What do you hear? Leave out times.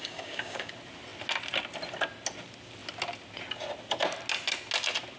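Scattered light clicks and taps at irregular intervals from hands handling a Brother sewing machine's needle and presser-foot area while rethreading it.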